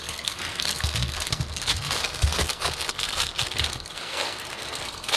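Close handling noise from broken plastic electric-fan mounts being worked loose on an aluminium fan shroud: a rapid, steady crackling and clicking with a few dull low bumps.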